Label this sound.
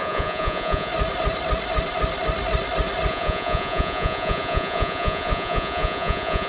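engine starter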